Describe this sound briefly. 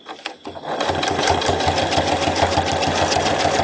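Domestic sewing machine free-motion quilting, its needle stitching in a fast, even run of ticks.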